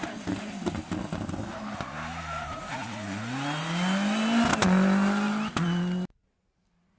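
Suzuki Swift rally car passing through a corner: the engine revs drop as it slows, then climb steeply as it accelerates away, with two sharp cracks near the end of the pass. The sound cuts off suddenly, and a fainter rally car engine is then heard from a distance.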